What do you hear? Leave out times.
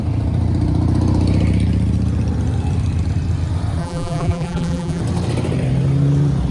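A line of motorcycles riding past one after another at low speed, engines running and swelling as each bike passes close by.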